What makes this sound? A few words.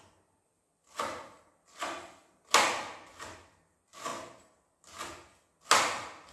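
knife chopping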